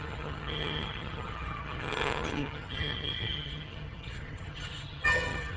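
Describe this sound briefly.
Urban road traffic: vehicle engines running steadily.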